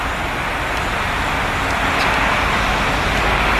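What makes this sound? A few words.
road traffic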